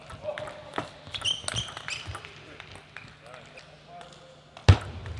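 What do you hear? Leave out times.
Table tennis ball struck back and forth between bats and bouncing on the table in several quick rallies of sharp clicks, with short pauses between points.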